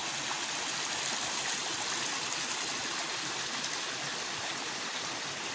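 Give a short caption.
Steady rush of running water from a stream.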